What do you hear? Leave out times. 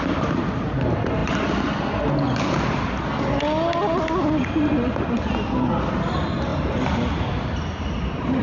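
Badminton rackets striking a shuttlecock during a doubles rally: sharp cracks at irregular intervals, heard over steady background chatter in a large hall.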